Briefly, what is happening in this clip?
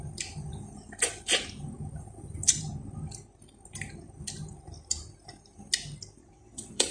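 Close-miked eating sounds.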